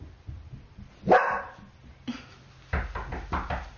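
A dog barks once, loudly, about a second in, excited at people arriving. Near the end comes a quick run of thumps.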